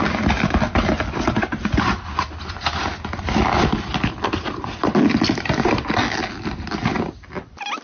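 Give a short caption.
Hands handling new Dr. Martens 1B99 leather boots and the white packing paper from their box: a dense run of rustling, scraping and small knocks.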